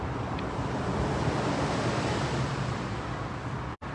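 Steady rushing background noise with a low hum underneath.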